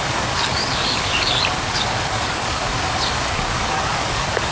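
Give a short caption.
Outdoor field ambience.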